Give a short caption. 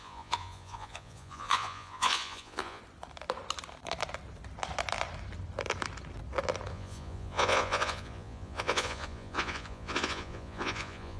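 A person biting off and chewing mouthfuls of a large lump of white chalk: many sharp crunches at an irregular pace.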